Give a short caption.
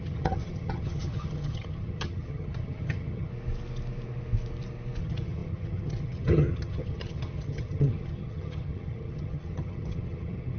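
Trading cards being shuffled, slid and set down in stacks on a desk mat: scattered soft clicks and taps.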